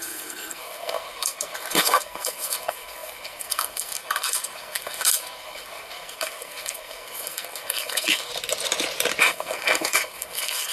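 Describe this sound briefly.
Plastic clicks and crackles from a VW Golf Mk6 auto-dimming rear-view mirror housing being handled and pressed shut.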